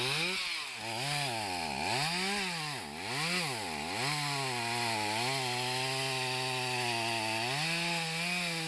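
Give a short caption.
Stihl two-stroke chainsaw cutting through a log. The engine pitch rises and dips again and again as the chain bites into the wood.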